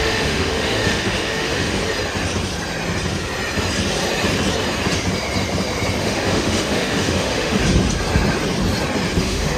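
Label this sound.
freight train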